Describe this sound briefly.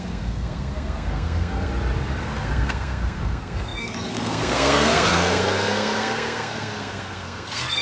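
Daihatsu Hijet S110P kei truck's small three-cylinder engine idling steadily with a few faint clicks.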